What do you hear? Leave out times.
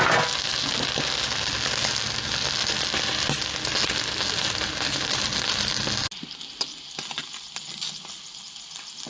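Chicken pieces sizzling on a wire grill over glowing charcoal.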